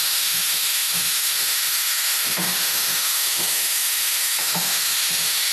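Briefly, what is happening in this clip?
Diced chayote sizzling in a pot of hot lard and browned garlic, with a wooden spoon knocking and scraping against the pot as it is stirred.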